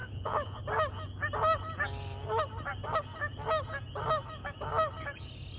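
Canada geese honking, about ten calls in quick succession roughly half a second apart, with one longer drawn-out call about one and a half seconds in.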